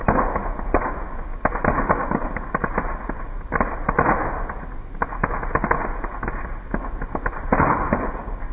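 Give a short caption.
Campfire crackling.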